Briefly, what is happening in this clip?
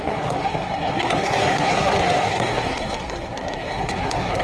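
Heavy thunderstorm rain, an even hiss dotted with many sharp ticks of drops striking a surface, over a steady hum.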